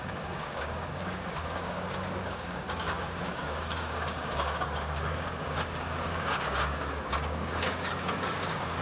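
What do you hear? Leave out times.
Wheel loader's diesel engine running steadily as it plows snow along a sidewalk, growing louder as it approaches.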